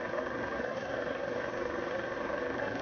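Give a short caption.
Home-movie film projector running: a steady mechanical whirring with a constant hum.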